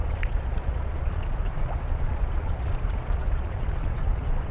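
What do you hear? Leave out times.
Steady gentle water noise of a shallow creek running over pebbles, under a low steady rumble, with scattered short, thin, high-pitched bird chirps throughout.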